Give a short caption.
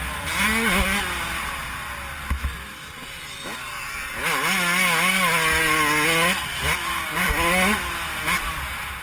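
Dirt bike engine racing around a motocross track, heard close from a camera on the bike: repeated runs of hard revving with the pitch rising through the gears, broken by several quieter lulls where the throttle is shut off.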